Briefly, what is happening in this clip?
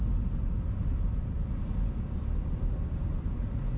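Car cabin noise while driving on a wet road: a steady rumble of tyres and engine.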